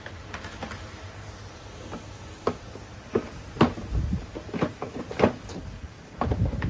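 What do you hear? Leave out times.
Irregular clicks, taps and a few dull thumps of cordless screwdrivers, batteries and their plastic carrying cases being handled and set down.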